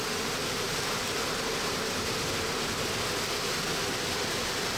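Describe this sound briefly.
Steady rushing noise of wind and rain in the aftermath of Hurricane Idalia's landfall.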